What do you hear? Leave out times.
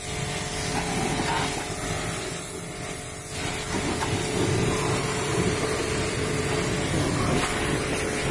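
High-pressure washer jet spraying water against a vehicle's body panels and tyre: a steady hiss with a faint steady hum underneath.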